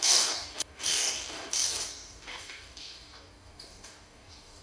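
Ratchet wrench clicking in three short bursts in the first two seconds as screws on a motorcycle's passenger-peg bracket are backed out, then quieter handling of the loosened parts.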